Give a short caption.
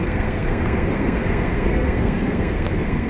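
Car driving at road speed, heard from inside the cabin.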